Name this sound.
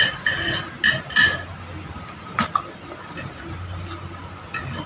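fork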